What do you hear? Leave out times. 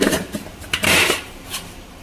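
Scattered clicks and knocks of kitchen containers being handled, a plastic lid and steel bowls.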